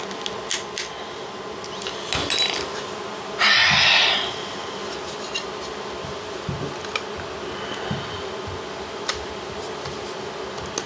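Small screwdriver and screws clicking and tapping against a metal 2.5-inch hard-drive enclosure during assembly. There are two sharp clicks about half a second in and scattered light ticks later, with one short, loud rush of noise about three and a half seconds in. A steady low hum runs underneath.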